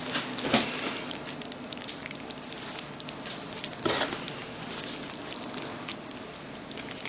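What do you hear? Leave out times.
Kitchen pot sounds: a quick run of light ticks.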